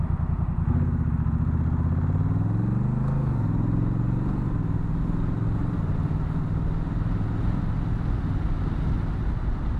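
Honda Rebel 1100's parallel-twin engine pulling away, its note rising, then dropping suddenly in an upshift a few seconds in and climbing again before settling into a steady cruise. Wind noise rushes throughout.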